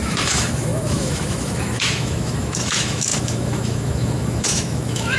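Folding camp chair being pulled open and set up: several sharp clicks and snaps of its metal frame and joints, the loudest about half a second in, two seconds in, and four and a half seconds in. Near the end, a short animal call that rises and falls in pitch.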